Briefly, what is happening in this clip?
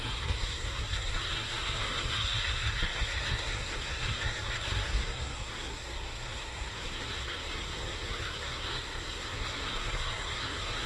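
Cadet racing kart engine running on a race lap.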